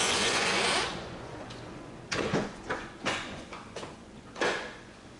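The back door being worked with a loud rattling scrape that fades out after about a second, then a few sharp knocks and taps.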